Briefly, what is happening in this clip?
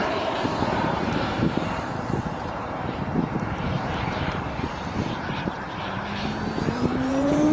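Jet aircraft flying overhead.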